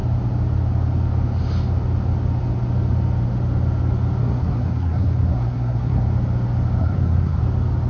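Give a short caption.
Steady low drone of marine engines and deck machinery.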